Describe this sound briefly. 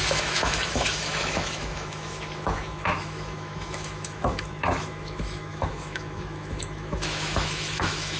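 Wooden spoon stirring tomato sauce in a stainless steel frying pan, with about a dozen irregular sharp knocks and taps of the spoon against the pan.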